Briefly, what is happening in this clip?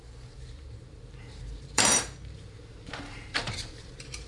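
TH475 transmission valve body being set down and shifted in a stainless steel parts tray: several metal clanks and knocks.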